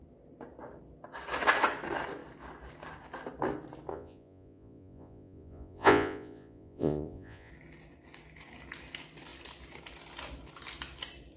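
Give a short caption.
Slime ASMR handling sounds: crinkly, rustling noise of slime, a rubber balloon and beads being squeezed and worked in a glass bowl.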